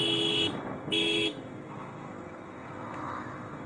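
A vehicle horn honks twice in quick succession, the first blast about half a second long and the second a little shorter, over steady traffic noise.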